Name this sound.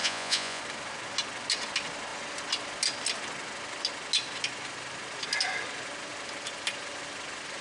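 wrench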